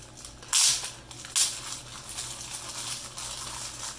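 Clear cellophane wrapper on a pack of papers crackling sharply twice, the first louder and longer, as its sticker seal is peeled and the plastic is pulled open.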